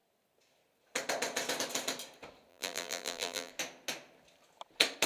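Airsoft guns firing inside a building: about a second in, a rapid burst of roughly ten shots a second, then a shorter burst, then single shots and quick pairs.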